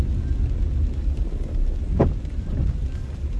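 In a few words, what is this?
windshield wiper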